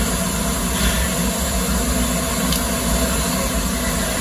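Steady hiss of steam from the standing Eureka, an 1875 Baldwin 4-4-0 wood-burning steam locomotive, with no beat of exhaust.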